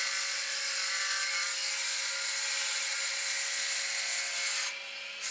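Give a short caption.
Homemade chop saw, driven by a vacuum-cleaner motor through a broken angle grinder's gearbox, running and cutting through a wooden board: a steady whine with the hiss of the blade in the wood.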